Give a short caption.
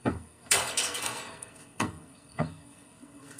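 A few dull, irregular thumps and knocks.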